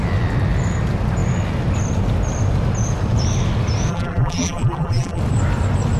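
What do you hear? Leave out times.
Steady crackling noise and low rumble of a degraded old film soundtrack.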